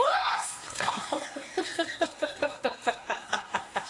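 Puppy lapping and slurping food from a plate: a quick, even run of wet smacks, about five a second. A short rising-and-falling voice-like cry comes just before the lapping starts.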